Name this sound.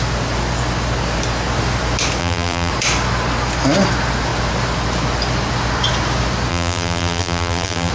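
carburetor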